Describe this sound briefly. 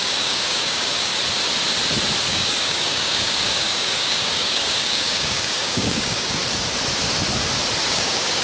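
Waterfall pouring onto rocks into its plunge pool.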